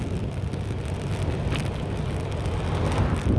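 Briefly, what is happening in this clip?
Wind buffeting the microphone of a rider on the move, over a steady low road rumble.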